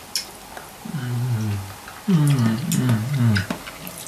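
A man's low, wordless humming: one longer falling hum, then a run of short falling hums. A sharp click comes just after the start.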